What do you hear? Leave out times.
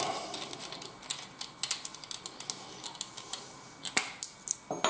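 Small metal parts and tools being handled on a workbench: scattered clinks and knocks.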